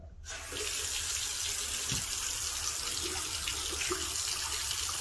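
Bathroom sink faucet turned on about half a second in, then a steady stream of water running from the spout into a porcelain sink basin.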